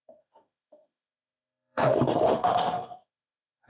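Rubber-band-powered paper cup roller toy released on a wooden floor: a few faint taps, then about two seconds in a loud, rough rattling buzz lasting about a second as the wound band lets go, and a quick run of clicks near the end. The toy is not working as well as hoped.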